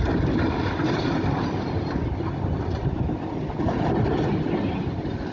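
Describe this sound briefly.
Building demolition machinery at work: a steady mechanical rumble broken by irregular, heavier crunching knocks, about three of them spread over the span.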